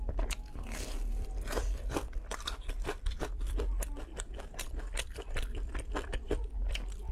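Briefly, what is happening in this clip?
Close-miked eating sounds: many quick crunches and chewing noises from bites of a breaded fried cutlet.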